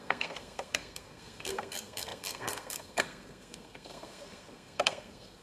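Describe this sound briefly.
Ratchet wrench clicking in short quick runs, with scattered metal clicks and clinks in between, as the car battery's terminal and clamp nuts are undone.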